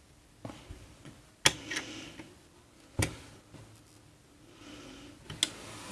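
Handling noise: a few sharp clicks and taps as multimeter probe tips are worked against a power supply board's metal terminals, the two strongest about a second and a half apart near the middle.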